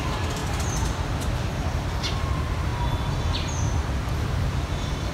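Birds chirping faintly and intermittently in short high notes, over a steady low rumble.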